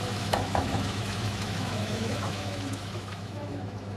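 Diced bacon sizzling as it fries in olive oil in a wok, with a couple of light knocks from the wooden stirring spoon about half a second in. The sizzle eases slightly near the end, where there is one sharp click.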